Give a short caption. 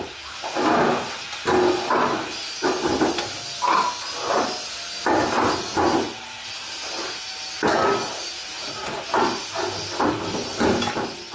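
Bent sheet-steel panels clattering and scraping as they are laid one after another into a welded steel gate frame, with many sharp, irregular knocks.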